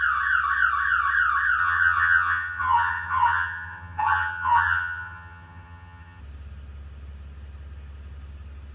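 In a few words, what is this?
alarm siren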